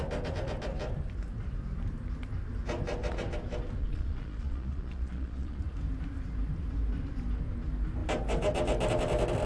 marina, Novigrad, Croatia - drawbridge, squeaks, at night
night ambience at the marina